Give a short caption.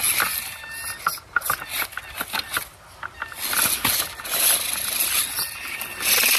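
Small RC rock crawler picking its way over granite rock: scattered light clicks and scrapes of its tyres and chassis on stone.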